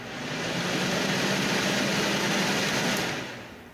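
Small plastic electric fan switched on, spinning up to a steady rush of air with a low motor hum, then dying away near the end.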